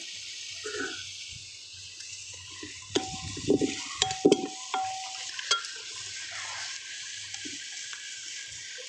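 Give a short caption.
Onion-tomato masala sizzling in ghee in an aluminium pot, with a steady hiss.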